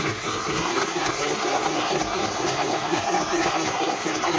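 Portable electric sewing machine running steadily at speed, its motor and needle stitching through heavy fabric.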